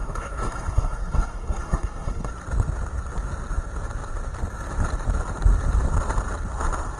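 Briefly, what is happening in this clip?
Dryland dog rig rolling fast over a dirt forest track behind a sled-dog team: a continuous, uneven low rumble with small jolts, and wind buffeting the microphone.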